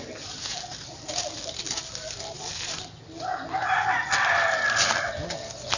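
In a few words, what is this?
rooster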